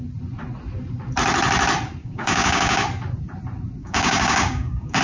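Handheld electric chiropractic adjusting instrument firing against the neck and upper back in short bursts of rapid rattling taps, each burst well under a second. Three bursts come about a second apart, and a fourth starts right at the end.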